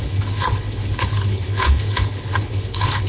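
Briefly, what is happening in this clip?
Kitchen knife slicing kencur (aromatic ginger) leaves on a cutting board.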